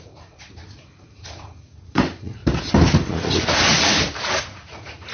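An embroidery hoop and cables being set into a styrofoam packing box: a sharp knock about one and a half seconds in, then a couple of seconds of styrofoam scraping and rubbing.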